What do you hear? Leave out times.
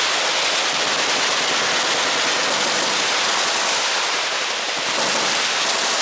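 Massed machine-gun fire from many guns shooting at once, a continuous rattle of overlapping bursts with no pause.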